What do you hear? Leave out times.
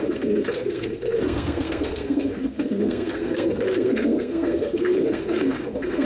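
Many domestic pigeons cooing at once, their low coos overlapping into a continuous chorus.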